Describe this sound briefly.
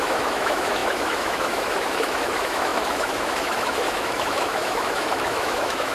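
A fast-flowing river running over rocks, a steady wash of rushing water. A few short, faint high chirps come through it now and then.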